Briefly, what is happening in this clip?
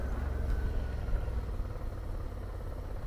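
Suzuki V-Strom 650's V-twin engine running under way, with heavy wind rumble on the helmet microphone.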